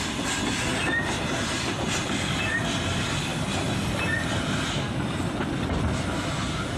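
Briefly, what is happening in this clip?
Rack-railway train on the Monte Generoso line running on the rack.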